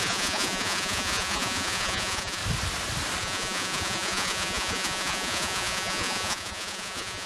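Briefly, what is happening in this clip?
Steady, loud rushing hiss with no pitch to it, broken by a few brief low bumps.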